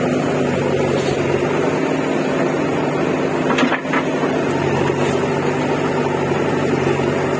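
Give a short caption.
JCB 3DX backhoe loader's diesel engine running steadily while the backhoe digs.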